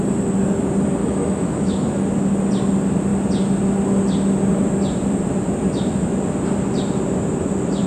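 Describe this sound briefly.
Summer cicadas: a steady high-pitched drone.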